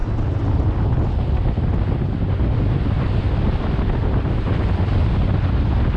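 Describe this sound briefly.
Boat running across open water: wind buffeting the microphone over a steady low rumble of engine and hull on the water.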